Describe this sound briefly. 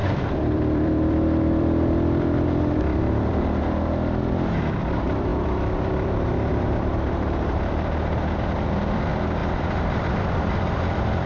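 Motorcycle engine running under way with wind and road noise.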